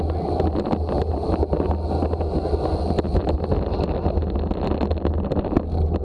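Wind rushing over the microphone of a camera riding on a moving bicycle, over steady tyre-on-road noise. Many small clicks and rattles come from the bike rolling over the rough road surface.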